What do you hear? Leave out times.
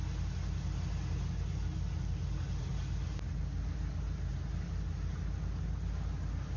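A boat's engine running under way.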